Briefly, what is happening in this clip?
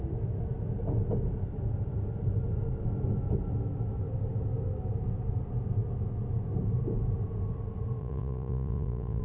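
JR Hokkaido 733-series electric train heard from inside its motor car, MoHa 733-1002, running with a steady rumble of wheels on rail and the whine of its traction motors. The whine slowly falls in pitch as the train slows.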